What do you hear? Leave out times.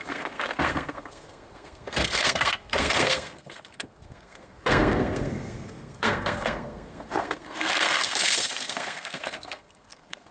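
Broken pieces of smashed computer parts, plastic casings, cables and shards, clattering and crunching in several separate bursts as they land in a plastic wheelie bin.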